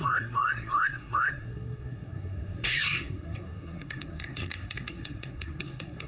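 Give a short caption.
Pet rose-ringed and Alexandrine parakeets calling.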